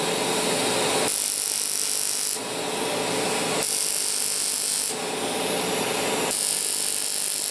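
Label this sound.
medical laser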